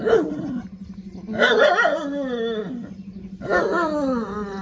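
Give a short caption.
Goat in labour bleating.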